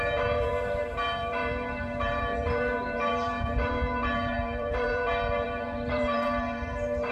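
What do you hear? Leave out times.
Several large swinging church bells, cast by Causard of Tellin, ringing together in a partial peal. Their strikes overlap continuously over a steady low humming tone.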